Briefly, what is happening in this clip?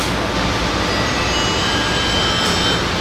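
Steady interior hum of a Kaohsiung MRT metro car standing with its doors closed, from its ventilation and onboard equipment.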